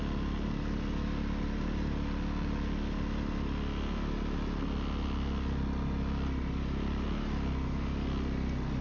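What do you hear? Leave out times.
ATV engine running steadily while riding.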